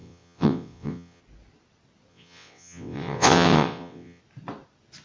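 A few light knocks as small tins and bottles are set down on a laminate floor, then one much louder bang about three seconds in that rings out briefly.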